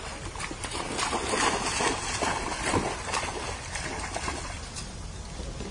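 Monkeys splashing as they swim in a muddy pond: irregular splashing and sloshing water, busiest in the middle and dying down near the end.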